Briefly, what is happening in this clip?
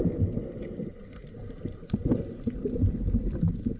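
Underwater sound picked up by a camera in its housing: muffled, low, rumbling water noise from the diver swimming and moving, with scattered short clicks and knocks.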